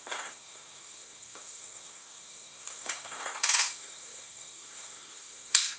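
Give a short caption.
Bernzomatic butane soldering iron hissing steadily with a few small knocks.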